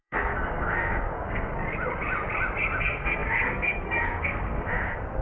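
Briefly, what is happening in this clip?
Crows cawing over and over.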